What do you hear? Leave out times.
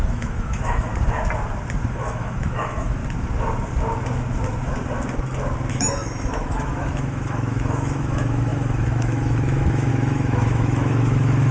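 Irregular light metallic taps and clicks of hand tools on steel reinforcing bars as rebar stirrups are tied onto a column cage.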